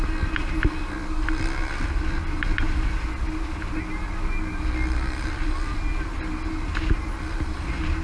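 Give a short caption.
A car driving along a road, heard from a camera mounted on its hood: a steady engine hum and tyre rumble.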